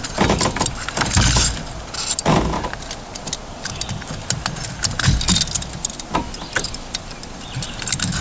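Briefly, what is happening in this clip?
Light metallic clinking and jingling of fishing pliers working a spinnerbait's hook and blade free of a crappie's mouth, in scattered rattles.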